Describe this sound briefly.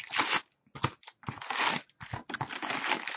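Wrapping on a trading-card hobby box being torn and crumpled: a string of irregular crackly rips and rustles.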